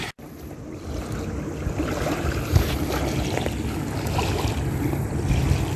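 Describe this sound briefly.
Strong wind buffeting the microphone in a low rumble, over small waves lapping at the shore.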